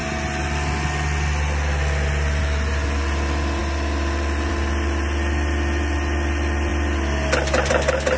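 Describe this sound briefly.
Engine of a Mazaka MW1000 tracked pile driver running steadily.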